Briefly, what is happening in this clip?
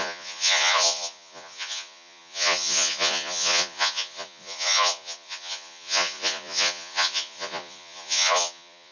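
Reloading press being cycled while loading pistol cartridges.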